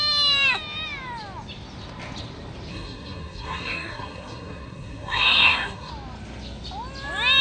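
Two kittens meowing repeatedly, each call rising and then falling in pitch, with two voices overlapping near the start and near the end.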